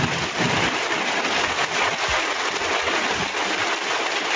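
Steady rain falling, with a few short low thuds.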